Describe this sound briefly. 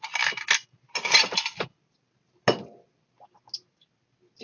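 A person drinking from a water bottle.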